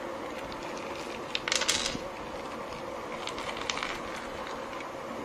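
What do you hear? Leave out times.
Dried red kidney beans clicking and rattling against each other and across a wooden tray as a stick pushes them.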